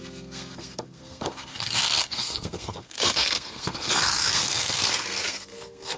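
A thin printed paper page torn by hand in three rips, about two, three and four seconds in, the last one lasting about a second.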